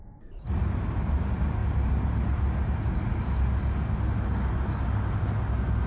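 Insects chirping outdoors: short high chirps repeating about twice a second over a steady high-pitched insect drone, with a low rumble underneath. The sound cuts in abruptly about a second in.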